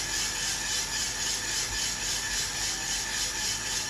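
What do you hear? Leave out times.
Aillio Bullet R1 V2 drum coffee roaster running: coffee beans tumbling and rattling in the rotating drum over a steady fan rush, with a fine, even pulse. This is the drying phase, with the beans near 137 °C and well short of first crack, so no cracks are heard.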